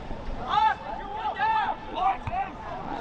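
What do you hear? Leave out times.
Several people's voices calling out and talking over one another, with background chatter.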